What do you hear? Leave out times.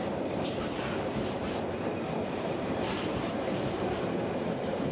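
Freight train wagons rolling past close by: a steady, loud rumble of steel wheels on rail with irregular clicks and clatter as the wheels cross rail joints. In the later part the wagons are empty container flat wagons.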